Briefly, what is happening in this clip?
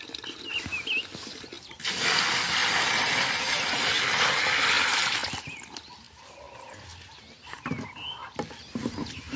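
Water poured from a plastic bucket into a plastic basin.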